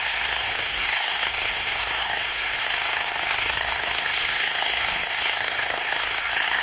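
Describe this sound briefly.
Electric pet clippers buzzing steadily as they shave the fur from around a hot spot on a dog's head.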